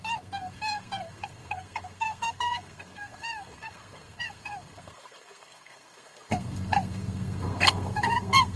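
Series of short, squeaky, bird-like calls, each a brief arching note, several a second, over a steady low hum. They thin out and stop briefly past the middle, then resume louder and denser about six and a half seconds in. The recording is offered as a perentie 'calling sound', a lure for trapping the lizard.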